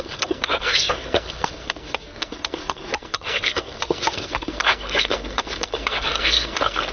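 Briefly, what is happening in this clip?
Close-up mukbang eating sounds.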